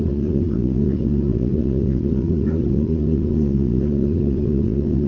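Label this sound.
hum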